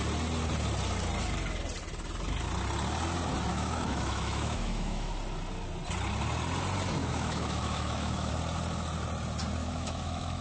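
Tractor diesel engine working hard under heavy load, struggling to pull a loaded trolley through deep mud. It runs with a steady low rumble, and the revs swell twice, about three and a half and seven seconds in.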